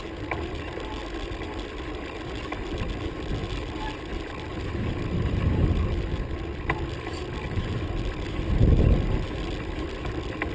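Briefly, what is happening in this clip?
Wind rushing over the microphone and road noise from a bicycle rolling on asphalt.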